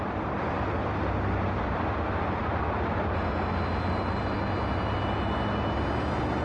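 Steady drone of an aircraft engine heard from on board, with faint high whining tones joining about three seconds in.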